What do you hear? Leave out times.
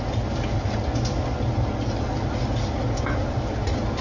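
Wooden spoon stirring a thick meat sauce in a metal sauté pan.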